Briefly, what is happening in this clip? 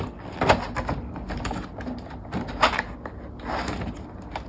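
Pages of a spiral-bound activity workbook being flipped and handled: a few short papery swishes and taps.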